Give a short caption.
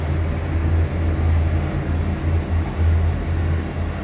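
Otis passenger lift car travelling down between floors: a steady low hum and rumble from the moving car and its drive.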